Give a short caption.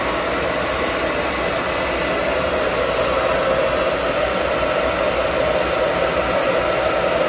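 Handheld hair dryer running steadily on one setting.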